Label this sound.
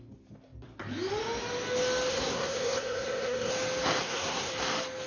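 vacuum cleaner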